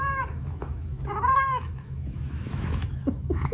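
Domestic cat giving two drawn-out meows, each about half a second long, while carrying a yarn ball toy in its mouth. A few short scattered sounds follow in the second half.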